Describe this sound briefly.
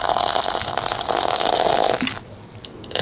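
Soy sauce poured in a thin stream from a plastic bottle onto dry rice koji in a glass bowl, a spattering trickle made of many small ticks.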